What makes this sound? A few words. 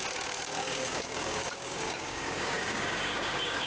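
vehicle engine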